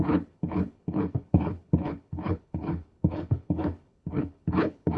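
Felt-tip highlighter rubbed back and forth along strands of hair pressed against a desk, a rhythmic scratchy rubbing of about three strokes a second.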